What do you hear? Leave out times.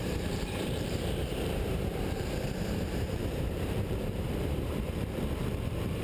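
Go-kart engine running hard at racing speed, heard from on board the kart, its pitch rising and falling again and again as it slows for corners and accelerates out of them.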